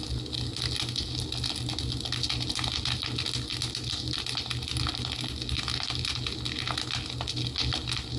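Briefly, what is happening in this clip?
Fireplace crackling: a dense, irregular run of small snaps and pops, over a steady low hum.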